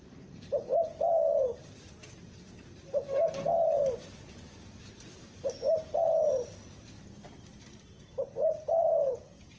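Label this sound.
dove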